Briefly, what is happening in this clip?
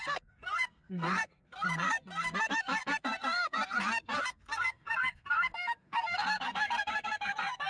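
A large flock of snow geese calling together: a dense, loud chorus of many overlapping high-pitched honks, with a few brief breaks.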